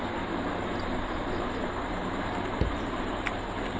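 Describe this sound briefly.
A person eating by hand close to a clip-on microphone: faint chewing and mouth clicks over a steady background hiss.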